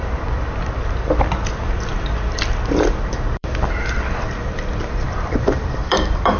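Close-miked chewing of a spoonful of mung bean stew, with wet mouth sounds and scattered small clicks, a sharper click near the end.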